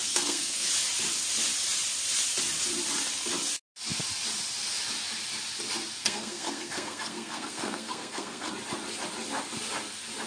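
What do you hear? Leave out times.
Onions, green capsicum and tomato sizzling in hot oil in a wok while a spatula stirs and scrapes them, with a steady hiss and irregular scraping strokes.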